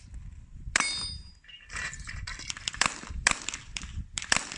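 Pistol shots fired in a string, coming faster in the second half, with steel targets clanging and ringing briefly when hit.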